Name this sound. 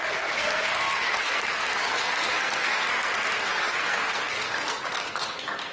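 applause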